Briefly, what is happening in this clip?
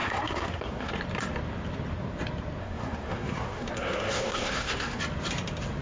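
Handling noises of hands working a thin pull-string line at a carbon V-tail's control horn.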